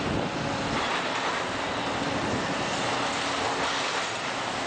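Hydraulic excavators demolishing a brick building: diesel engines running with a steady hum under a loud, continuous clatter of breaking brick and timber debris.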